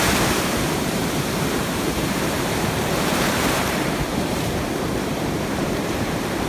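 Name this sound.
ocean surf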